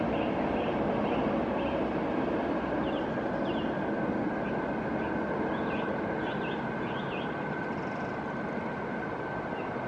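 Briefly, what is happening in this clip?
A steady rumbling noise that slowly fades, with small birds chirping over it.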